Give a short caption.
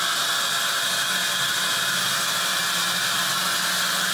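Steady background hiss with a low hum under it and no bangs or crackles.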